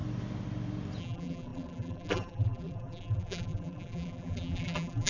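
Scattered metal clicks from the brake/stop cable being worked loose at the engine of a Toro push mower: single clicks about two and a half and nearly three and a half seconds in, then two sharper ones close together near the end. A steady low hum underneath.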